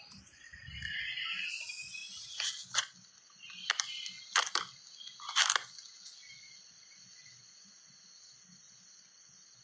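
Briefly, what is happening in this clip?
Handling noise of a phone's microphone as the phone is moved.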